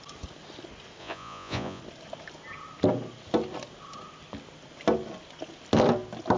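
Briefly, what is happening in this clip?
Raw chicken pieces tipped from a steel pot onto a large metal tray and mixed by hand with turmeric.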